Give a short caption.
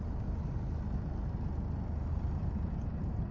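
Boat motor running steadily at low speed, a low hum.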